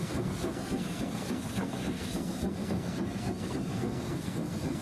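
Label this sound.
steam locomotive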